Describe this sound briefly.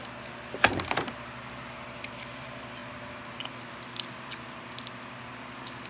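Small plastic toy pieces clicking and clear plastic packaging crinkling as fingers work tiny doll bottles free.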